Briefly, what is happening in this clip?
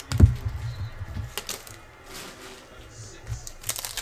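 Foil packs of 2023 Certified NFL trading cards being torn open, their wrappers crinkling in several separate bursts, with a few short, dull knocks in between.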